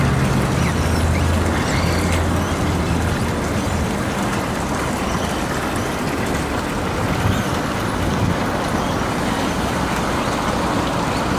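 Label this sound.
ambience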